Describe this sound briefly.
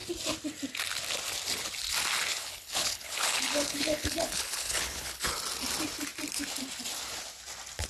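Footsteps crunching over dry leaves and loose stones on a steep dirt path.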